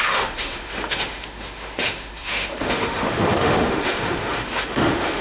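Cloth garments rustling and knocking as they are handled on their hangers, starting with a sharp knock and going on as irregular rustles.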